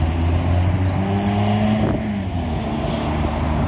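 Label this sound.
motor vehicle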